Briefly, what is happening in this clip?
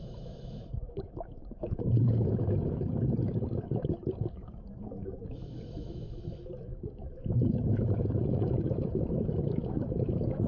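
Scuba diver breathing through a regulator underwater, five slow breaths: each a short hiss on the inhale.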